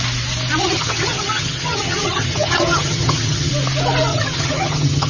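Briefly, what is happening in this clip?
Chopped tomatoes and vegetables sizzling in a black iron kadai while a long spoon stirs them, the spoon scraping and clicking now and then against the pan.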